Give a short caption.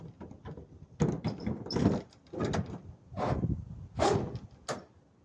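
A run of irregular knocks, bangs and clatters from the open rear of a semi-trailer as a person moves about on its load floor and climbs down.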